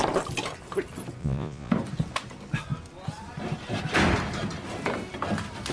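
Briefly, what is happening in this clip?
Sitcom scene audio: a flurry of knocks, clatter and scuffling as people hurry about, with a short hurried exclamation of "Quick" and a few brief vocal sounds.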